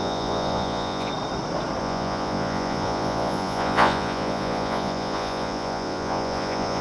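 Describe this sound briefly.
Steady high-pitched buzz of insects, crickets, over even background noise.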